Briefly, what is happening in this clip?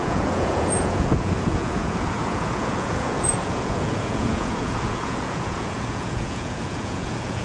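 Steady city street traffic noise, with a few vehicles swelling and fading as they pass.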